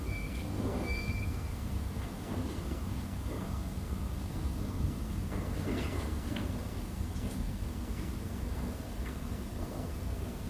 Unit, Old Sarum Park, Salisbury, UK - 020 Thinks happening inside and outside an industrial unit